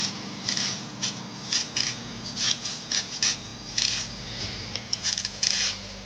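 A raw potato being peeled by hand: a quick, irregular series of short, faint scraping strokes of the blade across the skin, about two a second.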